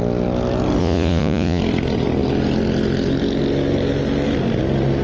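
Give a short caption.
Several big block open-class racing go-kart engines running hard around a dirt oval under green.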